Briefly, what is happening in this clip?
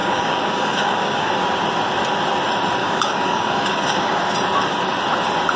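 Steady background hiss with a faint steady tone, broken by a few small sharp clicks of fingers knocking against a stainless steel bowl while kneading a sticky paste.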